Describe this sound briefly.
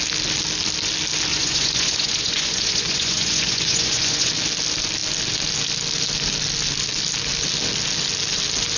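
Whole shrimp frying in hot oil in a pan, with asparagus in a cast-iron pan alongside: a steady sizzle full of fine crackles.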